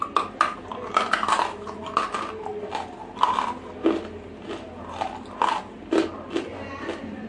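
Close-miked crunching as dry, semi-roasted Nakumatt edible clay is bitten and chewed. It comes as a run of sharp, irregular crunches about once a second.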